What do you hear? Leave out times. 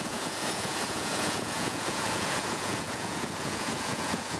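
Steady rush of wind and road noise with an engine running underneath, heard from a road vehicle travelling at a steady speed.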